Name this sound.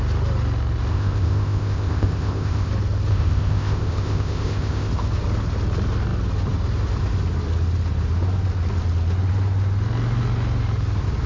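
ATV engine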